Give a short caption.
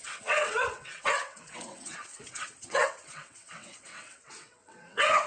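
Dog barking in short, loud barks, about five spread unevenly.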